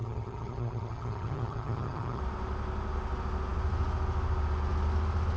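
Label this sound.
bus engine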